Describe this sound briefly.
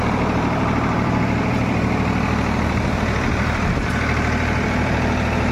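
Farmtrac 50 tractor's three-cylinder diesel engine running steadily at 1500 rpm with no load.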